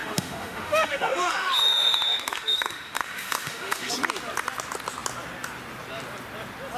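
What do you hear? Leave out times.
Players shouting.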